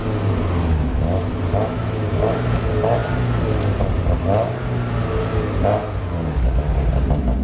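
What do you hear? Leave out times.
1991 Mazda Miata's 1.6-litre four-cylinder engine running while driving, heard from the open cockpit.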